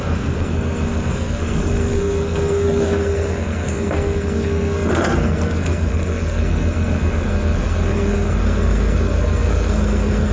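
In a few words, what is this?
excavator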